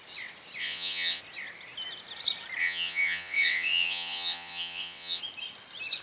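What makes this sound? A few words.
birds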